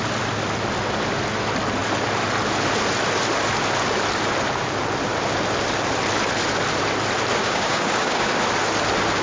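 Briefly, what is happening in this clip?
Chris-Craft Catalina 29 center-console boat running through rough inlet chop: a steady wash of rushing and breaking waves that swells and eases.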